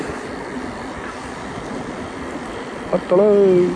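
Steady rushing noise of wind and tyres as a bicycle coasts downhill on a wet road. A man's voice calls out briefly near the end.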